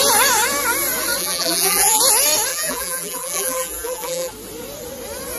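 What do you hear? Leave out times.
Several 1/8-scale nitro RC buggies' small two-stroke glow engines racing, each revving up and down with a wailing pitch that rises and falls as the cars accelerate and brake.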